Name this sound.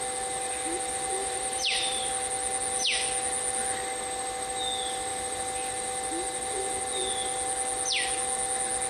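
bird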